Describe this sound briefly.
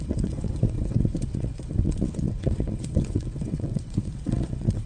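Logs burning in a fireplace: the wood crackles and pops in quick, irregular snaps over the low, steady rumble of the flames.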